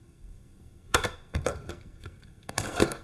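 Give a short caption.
LEGO bricks and minifigures clicking and clattering as hands rummage through a loose pile of them on a table.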